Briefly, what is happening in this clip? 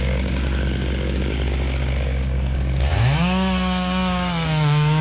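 Two-stroke chainsaw running at full throttle and cutting wood, its engine note sagging and recovering again and again as the chain loads in the cut.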